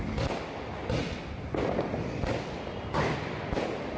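Diwali firecrackers going off in the street: about six sharp bangs at a steady pace, roughly two-thirds of a second apart, over a continuous noisy haze.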